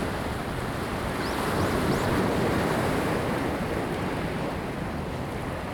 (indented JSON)
{
  "title": "Lanyu Township, Taitung County - In the dock",
  "date": "2014-10-29 15:46:00",
  "description": "In the dock, Waves and tides\nZoom H2n MS +XY",
  "latitude": "22.00",
  "longitude": "121.58",
  "altitude": "10",
  "timezone": "Asia/Taipei"
}